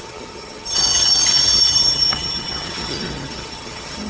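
A small bell struck once about a second in, its high ringing tones fading away over about two seconds: the signal for the start of Mass, at which the congregation stands. Soft shuffling and knocks of people rising from wooden pews run underneath.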